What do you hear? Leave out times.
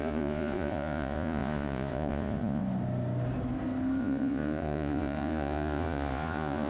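Short-track race truck's engine heard from inside the cab, running under race load.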